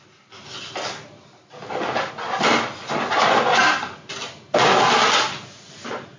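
Paper sheets and a small empty cardboard box being handled and rustled, in several separate bursts with sudden starts; the loudest comes about five seconds in.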